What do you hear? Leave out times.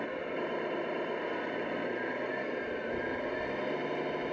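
Radio-controlled semi truck and electric-hydraulic excavator models running: a steady mechanical hum and whine with many fine tones.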